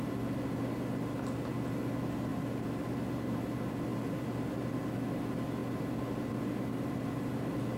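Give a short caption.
Steady low hum of a cooling fan, even and unchanging throughout.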